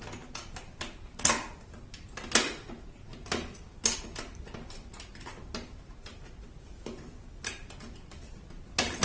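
Irregular clicks and light knocks of bolts and a fence bracket being slid into and fitted onto the slotted aluminium rail of a benchtop table saw, with a few sharper knocks among the softer taps.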